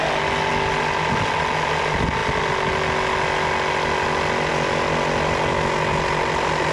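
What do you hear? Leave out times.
Small portable electric air compressor running steadily, pumping air through a hose into a 2-liter water-rocket bottle to pressurize it for launch.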